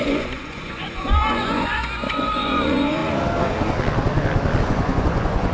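Enduro dirt bike engine revving up and down as the rider works the throttle over rough ground, heard close from the bike's onboard camera. It settles into a fast, steady pulsing run in the second half.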